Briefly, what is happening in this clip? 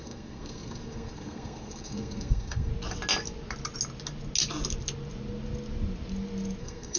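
Light, irregular metallic clinks and taps of small steel hardware, bolts and a pipe floor flange, being handled and set against a cast-iron brake drum.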